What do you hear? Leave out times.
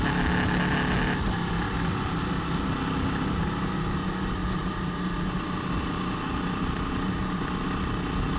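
Motorcycle engine heard from an onboard camera, running under load on an uphill ride, its pitch rising and falling several times with throttle and gear changes. A steady rush of wind and road noise runs under it.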